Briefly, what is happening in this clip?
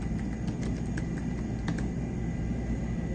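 Computer keyboard typing.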